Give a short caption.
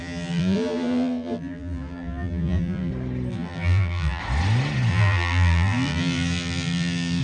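Car engine revved hard, its pitch rising and falling over and over as the car is driven around a cone course.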